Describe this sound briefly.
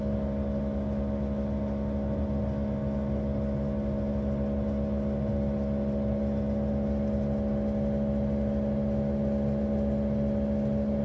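Diesel engine of a Pesa Link (class 632) diesel multiple unit running at a steady high speed, heard from inside the railcar, over a low running rumble.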